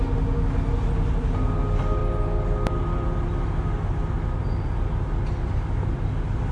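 Jeep engine running at low crawling speed, a steady low rumble with several drawn-out whining tones over it. A single sharp click comes about three seconds in.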